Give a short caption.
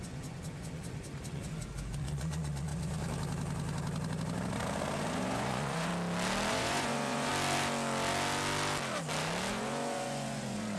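Swapped 5.3-litre GM V8 in a Mazda sedan idling.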